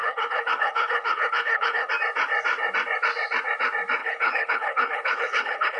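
Dog panting in a fast, even rhythm through a plastic basket muzzle, several breaths a second without a break.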